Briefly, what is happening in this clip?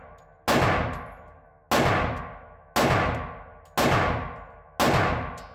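Glock 20 pistol firing 10mm rounds in a slow, steady string.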